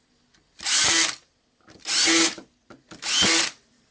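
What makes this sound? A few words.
power screwdriver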